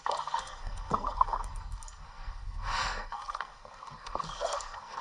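Water splashing and sloshing in the shallows as a hooked grunter is fought and drawn in toward the bank, with a stronger splash about three seconds in.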